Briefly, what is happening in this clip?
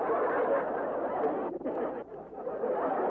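Canned studio-audience laughter from a sitcom laugh track, rising in two swells with a brief dip between them.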